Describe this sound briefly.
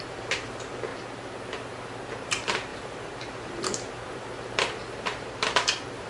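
Close-up eating sounds as croaker fish is picked from the bone by hand and eaten: about a dozen short, sharp, irregular clicks and smacks.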